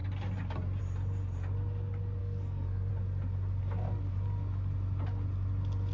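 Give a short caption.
JCB backhoe loader's diesel engine running steadily under the cab, with a steady whine over it and a few light knocks as the backhoe arm works.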